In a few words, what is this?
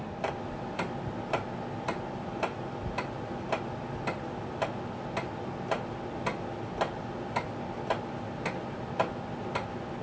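wall clock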